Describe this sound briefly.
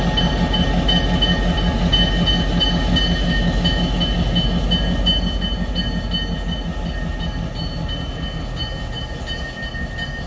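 Wabash F-unit diesel locomotive running light and moving away: its engine rumbles with an even pulse that fades steadily as it recedes.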